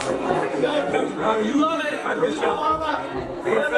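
Only speech: men's voices talking, at times over one another, in a room.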